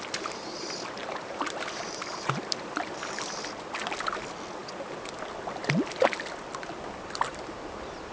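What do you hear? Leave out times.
Hooked brook trout splashing at the surface of shallow water as it is played in on a fly rod: a scattered run of small splashes and sharp ticks.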